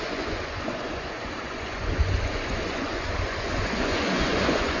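Small surf washing up a sandy beach, a steady wash of water. Wind on the microphone adds a low rumble in gusts, strongest about two seconds in.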